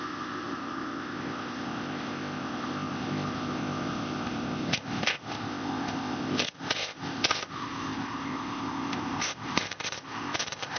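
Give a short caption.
Plastic stretch wrap being pulled off its roll: a steady pitched drone with crackling, breaking off briefly several times as the pull stops and starts.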